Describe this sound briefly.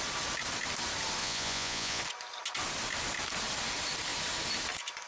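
Steady shop hiss with scattered light metallic clicks and taps as steel connecting rods and tools are handled.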